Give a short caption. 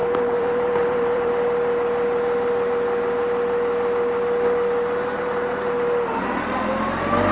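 Diesel engine of a PLS 820 20-ton hydraulic mobile crane running steadily at idle.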